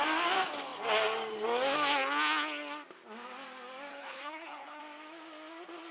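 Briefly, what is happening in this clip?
Off-road rally car's engine revving hard.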